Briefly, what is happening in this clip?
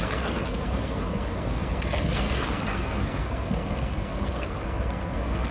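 Inland cargo barge passing on the river, its diesel engine a low, steady drone under the wash of water and wind on the microphone.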